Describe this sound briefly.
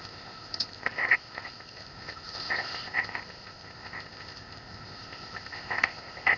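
Fishing reel's drag clicking in short rapid bursts as a hooked fish takes line against the tightened drag.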